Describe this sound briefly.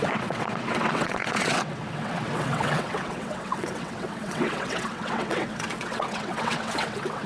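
Small lake waves lapping and washing over shoreline rocks and sand, swelling in louder surges now and then.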